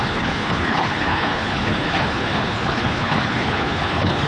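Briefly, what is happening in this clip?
John Deere tractor pulling a CLAAS Quadrant large square baler while baling hay. The engine runs steadily under the clattering baler, with regular sharp knocks and a faint steady whine.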